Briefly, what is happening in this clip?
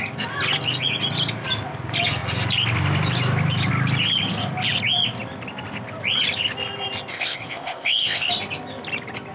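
A flock of caged budgerigars chirping and chattering continuously, a dense stream of short warbling chirps and clicks from many birds at once.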